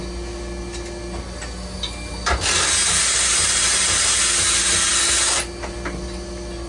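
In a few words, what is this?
power drill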